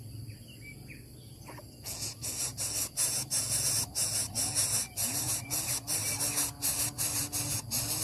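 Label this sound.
bird chicks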